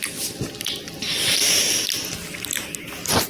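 Small plastic toy train pieces being handled: scattered light clicks and a short crinkly rustle about one and a half seconds in, with one sharp click near the end.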